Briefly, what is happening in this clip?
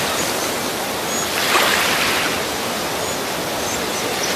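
Outdoor nature ambience fading in.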